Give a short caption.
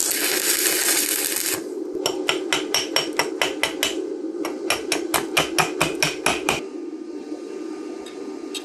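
Stick (arc) welder working on a corroded iron axe head: a few short scrapes as the electrode is touched to the metal.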